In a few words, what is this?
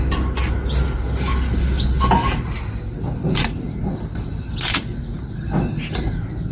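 bird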